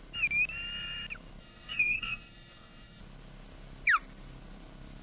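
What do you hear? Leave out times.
Osprey giving alarm calls in defence of its nest.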